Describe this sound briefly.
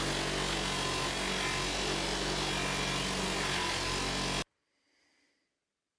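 Bench grinder running with a pocket knife blade held against its spinning wheel: a steady motor hum under a dense rough rushing noise.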